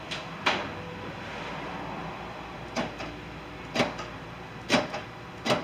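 Power door lock actuator in a 2005 Ford E350's rear cargo door, newly installed, clunking as the lock and unlock buttons are pressed: five sharp clunks, the last four about a second apart, some followed by a lighter click.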